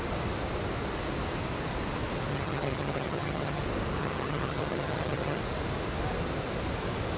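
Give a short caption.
Steady rushing of fast, churning river water below a dam spillway release, mixed with wind buffeting the microphone.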